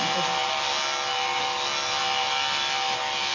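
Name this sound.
hair clippers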